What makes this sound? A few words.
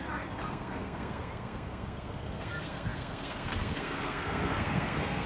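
vehicle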